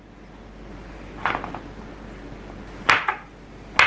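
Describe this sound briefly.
Plastic bench scraper chopping roasted sweet chestnuts on a wooden board: sharp knocks each time the edge cuts through and strikes the wood, about five chops at uneven intervals, one of them doubled.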